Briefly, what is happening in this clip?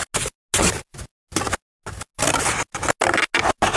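Scissors snipping through cardboard.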